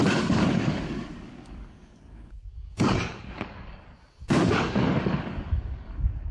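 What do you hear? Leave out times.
4-inch aerial canister shells firing.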